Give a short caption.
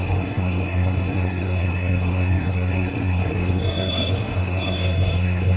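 Steady low hum of an oil tanker's machinery heard inside the wheelhouse.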